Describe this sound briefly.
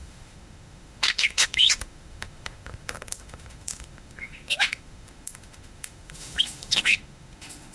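Budgerigar chattering and squawking at its reflection in a mirror.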